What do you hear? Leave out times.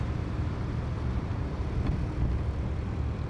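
Road and traffic noise from a vehicle driving along a city street, picked up by a microphone outside the vehicle: a steady low engine and tyre rumble.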